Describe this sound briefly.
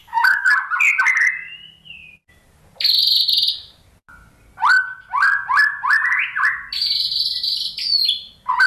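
White-rumped shama singing.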